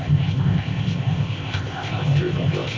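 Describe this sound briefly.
Passers-by talking over a loud, low steady hum that shifts pitch in a few steps.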